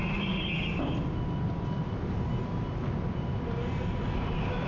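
Fire apparatus engine running steadily: a continuous low rumble with a faint steady whine above it.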